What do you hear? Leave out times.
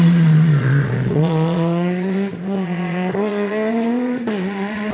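Peugeot 208 VTi rally car's four-cylinder engine at high revs, its pitch climbing through the gears and dropping sharply on lifts and downshifts, over a few passes joined by abrupt cuts. Tyre hiss and spray on the wet road run underneath.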